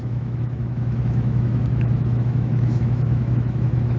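A steady low hum with faint background hiss, with no other distinct event: room or equipment noise during a pause in speech.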